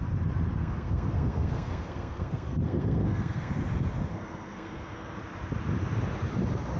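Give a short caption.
Wind buffeting the microphone over the running noise of an Alstom Régiolis regional train pulling out of the station and drawing closer. A faint steady high whine runs through it.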